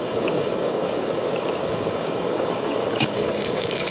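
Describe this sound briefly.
Pot of red stew boiling hard on a portable gas burner: a steady bubbling, rushing noise.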